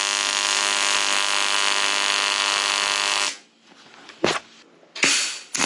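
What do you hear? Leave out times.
YesWelder TIG-250P AC TIG arc buzzing steadily on aluminum, with no filler rod and up to 200 amps on the foot pedal.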